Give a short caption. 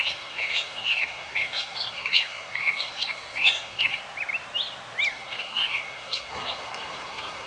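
Birds chirping in a busy chorus.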